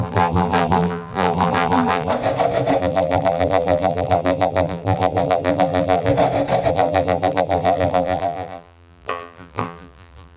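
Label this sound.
wood sanding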